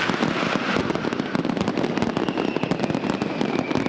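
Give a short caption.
Aerial fireworks display by Pirotecnia Vulcano: a steady, dense crackling and popping of shell bursts.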